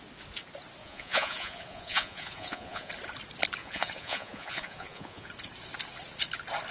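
Irregular small splashes and sloshes of muddy pond water where a fish is pulled in on a rod and line, thrashing at the surface.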